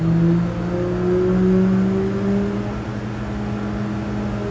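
Stroked 1551 cc Suzuki Hayabusa inline-four engine running on an engine dyno during its break-in and warm-up session. Its speed is held fairly steady, with a small rise in pitch about one and a half seconds in.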